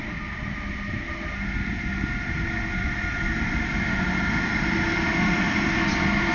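A freight train of container wagons, double-headed by two locomotives, approaching and passing close by: a steady rumble and hum of locomotives and wheels on rails, growing louder. A brief high hiss comes about five and a half seconds in and again at the very end.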